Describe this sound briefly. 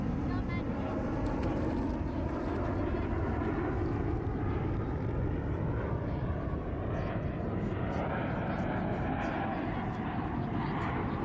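Blue Angels F/A-18 Hornet jets flying overhead in formation, heard as a steady, continuous low jet-engine rumble.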